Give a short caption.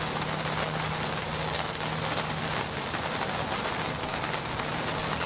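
Steady rain falling, with scattered sharper drops ticking, heard from inside a fabric hunting ground blind.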